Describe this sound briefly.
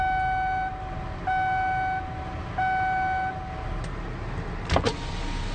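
2015 Chevrolet Impala Limited's 3.6-litre LFX V6 idling just after a start, sounding normal on its fresh oil after an engine flush.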